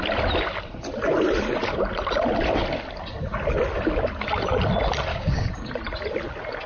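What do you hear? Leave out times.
Creek water splashing and sloshing in an irregular, continuous run of strokes, with scattered sharp knocks.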